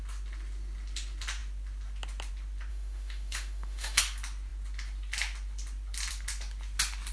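Small plastic clicks of TV remote-control buttons pressed now and then while navigating, with a sharper click about four seconds in and another near the end, over a low steady hum.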